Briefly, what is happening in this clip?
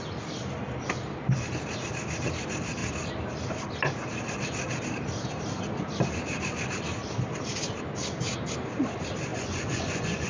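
Hands kneading dough in a bowl.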